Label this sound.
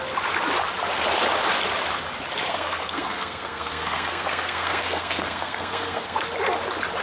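water waves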